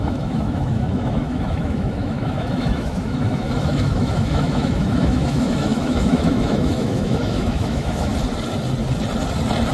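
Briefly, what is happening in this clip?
Outboard motors of a Boston Whaler centre-console boat running at speed: a steady low drone mixed with rushing water from the hull and wake, growing slowly louder as the boat comes closer.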